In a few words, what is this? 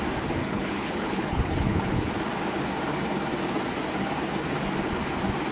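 room noise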